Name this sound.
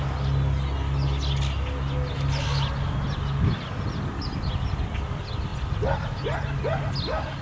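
hay grinder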